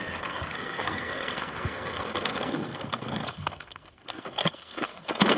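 A hand-cranked ice auger grinding steadily as it bores through lake ice. Near the end the grinding breaks into a few louder scraping crunches as the auger is pulled up and the ice shavings spill out of the hole.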